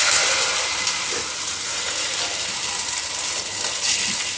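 Hot oil with mustard and sesame seeds sizzling in a non-stick pan as rice-and-lentil batter is poured in. The sizzle starts suddenly and carries on steadily.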